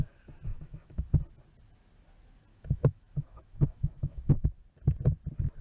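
Irregular dull thumps, many in quick succession, with a quieter pause of about a second before they pick up again more densely.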